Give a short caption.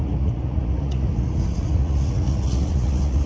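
Steady low background rumble with a faint steady hum through it, and a few faint light clicks.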